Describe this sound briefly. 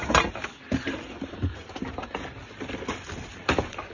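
Footsteps crunching and scuffing on loose rock and gravel.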